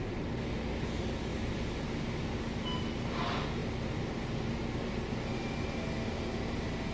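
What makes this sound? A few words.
bus engine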